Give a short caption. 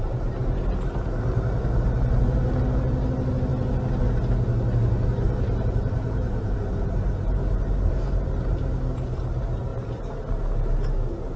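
Camper van's engine and road noise heard from inside the cab while driving slowly, a steady low rumble.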